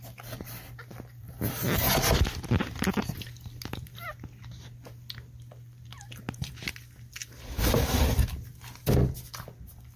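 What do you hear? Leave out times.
Mother dog licking and nuzzling her five-day-old chiweenie puppies.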